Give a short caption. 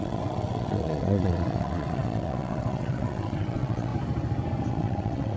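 Steady low rumble of a motor vehicle engine running.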